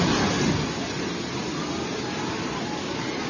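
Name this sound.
flood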